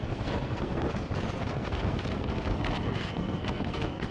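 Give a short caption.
Wind noise rushing over an action camera's microphone on a moving motorcycle, a 2005 BMW K1200S, with engine and road noise mixed in underneath.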